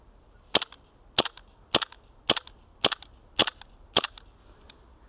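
KWA H&K Mk23 gas blowback airsoft pistol running on propane in freezing cold, fired seven times at an even pace of about two shots a second. Each shot is a sharp crack followed closely by a fainter click.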